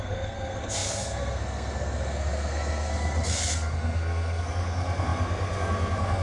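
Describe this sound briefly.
Class 66 diesel-electric locomotive with its two-stroke EMD V12 engine running as it approaches slowly, a deep steady drone that grows louder as it draws near.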